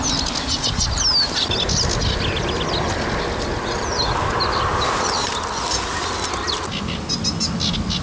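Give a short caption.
Songbirds singing around a creek bank: rapid chirping trills and short rising whistles, on and off.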